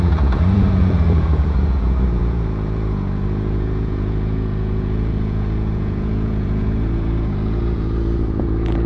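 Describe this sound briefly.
Sportbike engine slowing down.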